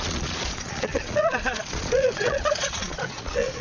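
Plastic wrapping and a plastic bag rustling and crinkling as a packaged snack is pulled out, followed from about a second in by boys' voices and laughter.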